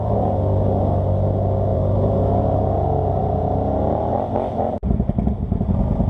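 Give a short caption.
ATV engine running under throttle on a dirt and mud trail, its pitch rising and falling as the rider speeds up and slows down.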